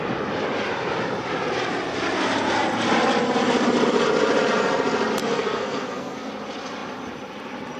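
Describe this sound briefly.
A Boeing B-17G Flying Fortress's four Wright Cyclone radial engines running in a low fly-past.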